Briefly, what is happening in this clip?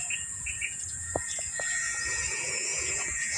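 Rural field ambience: a steady high-pitched drone of insects such as crickets.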